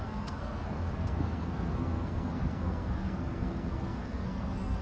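Steady rumble of road traffic on the bridge overhead, with an engine hum that stands out more clearly from about halfway through.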